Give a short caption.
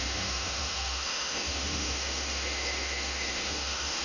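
Electric drill running steadily, boring screw holes through a deer's skull cap to fix the antlers to the form.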